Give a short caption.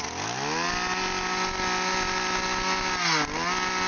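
Kubota 225 two-stroke brush cutter engine idling.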